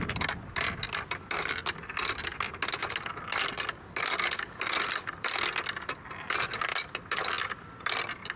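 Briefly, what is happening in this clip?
Wooden marble run in motion: marbles clicking, knocking and rattling as one ball rolls down and its weight lifts the other balls up one step each on wooden lever steps.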